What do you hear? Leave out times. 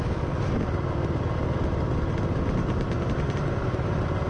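Dirt bike engines idling and being revved, pitch rising and falling in several revs.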